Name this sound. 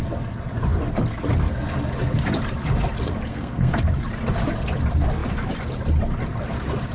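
boat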